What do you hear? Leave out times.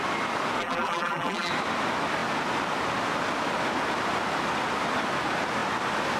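Steady rushing-water din with faint, indistinct voices, echoing in an indoor water park.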